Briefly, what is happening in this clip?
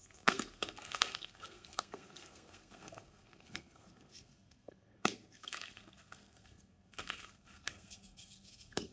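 Blocks of gym chalk (magnesium carbonate) squeezed and broken between the fingers.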